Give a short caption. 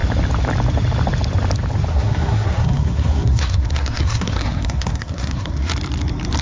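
Fish soup boiling hard in a wok, a steady bubbling rumble.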